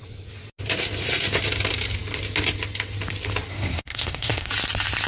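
Pressure cooker of boiling rice and vegetables on the stove, crackling and spitting as it builds steam: a dense run of crackles over a hiss, louder after a brief break about three and a half seconds in.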